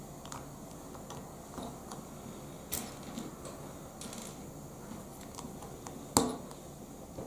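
Lego plastic pieces clicking as they are handled and pressed together, with a sharper click about three seconds in and the loudest snap a little after six seconds.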